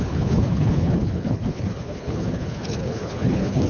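Wind buffeting an outdoor microphone: a loud, continuous low rumble.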